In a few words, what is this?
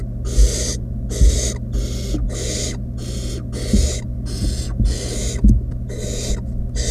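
barn owl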